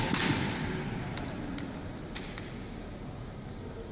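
A sharp clack of a drill rifle being handled or caught, about a third of a second in, echoing in a large hall. A few fainter clicks of rifles follow over a fading background murmur.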